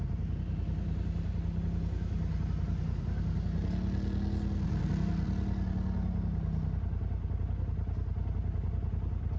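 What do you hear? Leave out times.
Off-road ATV and side-by-side engines revving up and down again and again, their pitch rising and falling as the machines spin and climb on loose dirt.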